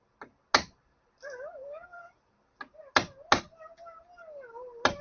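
Four loud hammer blows on a 1999 GMC Sierra's front wheel hub, with two lighter taps, knocking parts loose during hub bearing removal. A high, wavering whine runs between the blows.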